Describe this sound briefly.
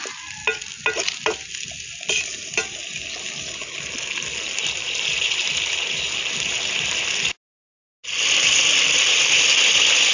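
Chicken curry sizzling and bubbling in a pot while it is stirred with a wooden spatula.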